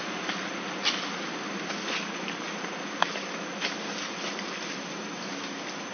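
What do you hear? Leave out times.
Outdoor insect chorus: a steady, high-pitched drone, with light clicks and ticks scattered through it.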